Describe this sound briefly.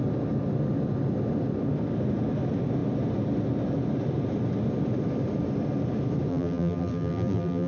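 Jet airliner cabin noise from a window seat: a loud, steady low rush of engines and airflow, with a faint steady whine above it.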